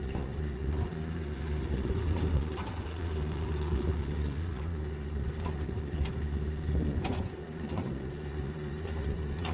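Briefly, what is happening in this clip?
A Caterpillar 304C mini excavator's diesel engine running as the boom, arm and bucket are worked hydraulically.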